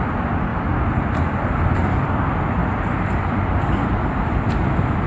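Steady outdoor background noise: a low, fluctuating rumble with hiss above it, and a few faint clicks.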